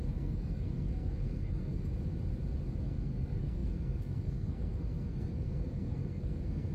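Steady low cabin roar of an Airbus A320-family jet's engines and airflow, heard from inside the cabin on short final approach just before touchdown.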